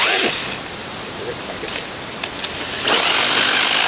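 Electric radio-controlled buggies driven hard in snow: a brief burst of motor whine and wheels spinning through snow near the start, then from about three seconds in a second, longer run of whining motor and tyres churning snow close by.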